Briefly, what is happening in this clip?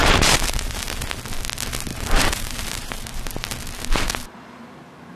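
Film projector running: a steady fast clatter over a low hum.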